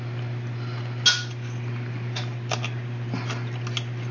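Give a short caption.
Small metallic clicks and taps of a spring clip and lock cylinder being worked by hand on a Chevy Silverado door handle assembly, scattered and irregular.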